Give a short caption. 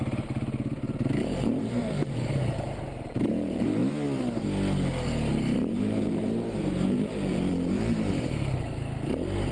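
KTM enduro dirt bike engine running.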